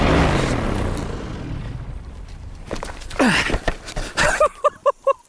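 Wind rushing over the microphone as a powered paraglider comes in fast to land, dying away over about two seconds as it slows and touches down. A few knocks follow, then near the end a rapid run of short pulsed sounds, about six a second.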